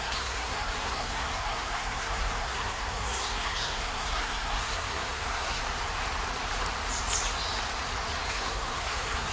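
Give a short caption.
Steady rain falling.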